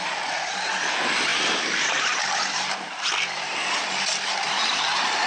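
Tamiya Bigwig 4WD RC buggy running hard around a dirt track: its electric motor whines up and down in pitch as it accelerates and brakes through the corners, over a constant hiss of tyres on the dirt. A few sharp knocks come in the middle as the buggy hits bumps.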